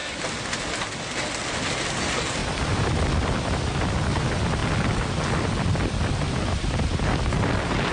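Hailstorm: hailstones and heavy rain pelting a road. About two and a half seconds in, the sound cuts to a louder, deeper rush of the storm.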